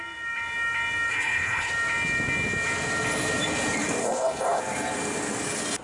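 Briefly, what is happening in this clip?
DFB-class diesel locomotives sounding their air horns in a series of held blasts, with the noise of a train passing close by and its wheels clicking over the rail joints.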